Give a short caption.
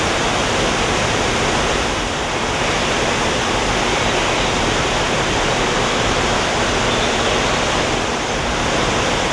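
Steady rush of a small artificial waterfall, an even hiss of falling water with no distinct events.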